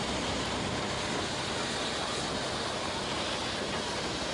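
Class 50 steam locomotive 50 3552 rolling past at close range: a steady rushing, rumbling noise with no distinct exhaust beats.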